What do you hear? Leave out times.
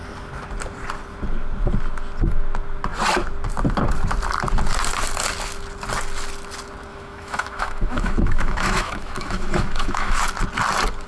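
Foil-wrapped trading card packs crinkling and rustling as they are pulled out of a cardboard box and stacked, with irregular crackles and light taps.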